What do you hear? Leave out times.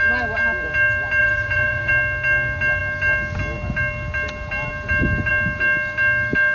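Level crossing warning alarm sounding continuously while the boom gate is down, a steady multi-tone ring over a low rumble, heard from inside a car.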